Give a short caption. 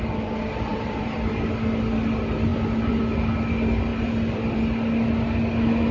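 Seibu 2000 series electric train running at a steady speed: a continuous rumble of wheels on rail with a steady hum from the traction motors and gears, holding one pitch.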